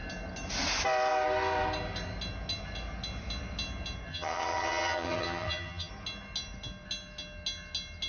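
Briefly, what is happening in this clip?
A mechanical crossing bell rings rapidly while two BNSF diesel locomotives rumble past and pull away. The locomotive horn sounds long, long, short, long, the standard grade-crossing warning.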